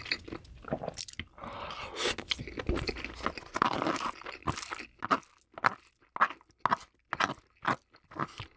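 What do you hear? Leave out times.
Close-miked wet chewing and mouth sounds of eating king crab meat mixed with rice, with a wooden spoon scraping and scooping inside the crab's shell, a steady run of small irregular clicks and crunches.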